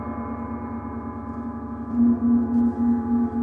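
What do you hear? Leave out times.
Bifrost #1 titanium gong and water gong ringing together in a sustained wash of overtones.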